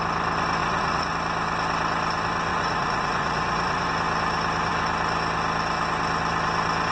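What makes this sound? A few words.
diesel engine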